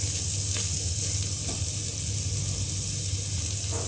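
Paneer cubes frying slowly in a thin film of oil on a flat nonstick pan, a steady soft sizzle over a low hum, with a few faint knocks as a wooden spatula moves the cubes.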